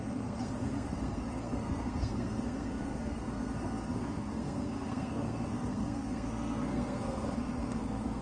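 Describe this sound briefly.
Steady mechanical drone of running rooftop HVAC equipment.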